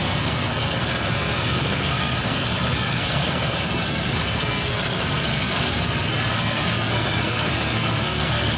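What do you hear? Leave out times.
An 8070 combine harvester working a rice paddy: its diesel engine and threshing machinery run steadily and loudly without change.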